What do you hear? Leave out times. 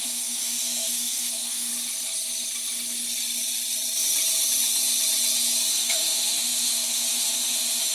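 Small benchtop wood band saw running, its blade cutting a curve through a wooden board, a steady motor hum with the hiss of the cut.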